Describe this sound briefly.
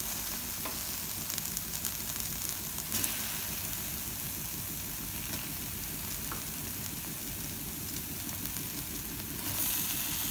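Salmon and vegetables sizzling steadily in a hot stainless-steel Saladmaster skillet, with a few brief louder spells as more pieces are set into the pan.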